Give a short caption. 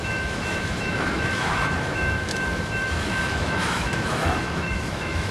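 Coal hopper cars of a freight train rolling through a grade crossing: a heavy steady rumble with irregular wheel clacks and knocks over the crossing and rail joints. A GS Type 2 grade-crossing bell rings steadily over it.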